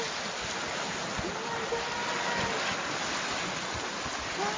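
Boiling sulfur mud spring bubbling and steaming with a steady rushing hiss and scattered low plops.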